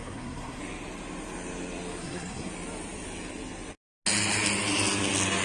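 Steady hum of vehicle engines running, with outdoor noise around it. It cuts out briefly a little after three and a half seconds in and comes back louder.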